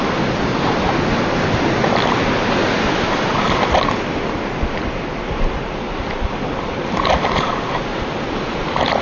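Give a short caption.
Ocean surf washing steadily.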